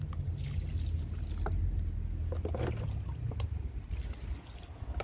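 Liquid fertilizer poured from a cup over potted leafy greens, trickling and splashing onto the leaves and soil, with a few sharp ticks of drops and a low steady rumble underneath.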